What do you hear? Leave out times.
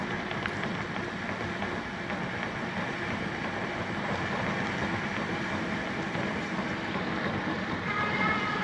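Steady wind and rolling noise from a moving bicycle.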